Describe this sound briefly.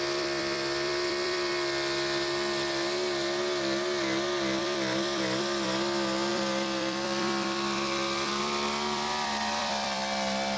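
Pro stock 4x4 pulling truck's engine held at high revs at full throttle during a pull.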